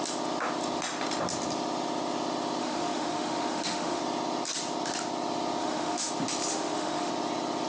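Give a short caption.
A power tool running steadily with a pitched buzz while the wooden door shims are cut off flush with the wall, with scattered sharp clicks and knocks throughout.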